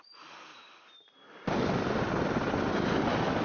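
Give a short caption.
Motorcycle on the move, heard mostly as wind rushing over the bike-mounted camera's microphone.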